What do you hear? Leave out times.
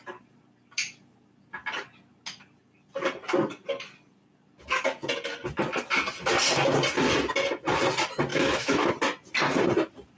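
Hard objects clattering and knocking as someone rummages off to the side.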